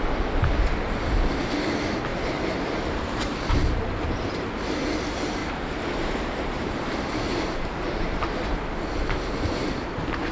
Passeig de la Sardana, Portbou, Girona, Spagna - PortBou walk day3
Walk day on the trace of Walter Benjamin: same path as previous nigh walking (ee here) of previous night. start at Port Bou City Library at 19:20 p.m. of Thursday September 28 2017; up to Memorial Walter Benjamin of Dani Karavan, enter the staircases of the Memorial, crossing friends visiting the memorial, slow walk into the cemetery, sited on external iron cube of Memorial, in front of sea and cemetery, back to village.